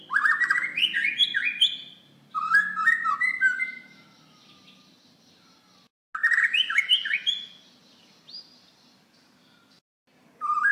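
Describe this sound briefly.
White-rumped shama (Bornean murai batu) singing loudly: five bursts of quick whistled notes, several climbing in steps of pitch, with short pauses between them.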